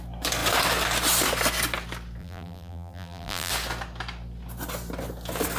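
Crumpled kraft packing paper crinkling and rustling as it is pulled out of a cardboard box, with the box's flaps being pushed open. The rustling is loudest in the first two seconds, with shorter bursts in the middle and near the end.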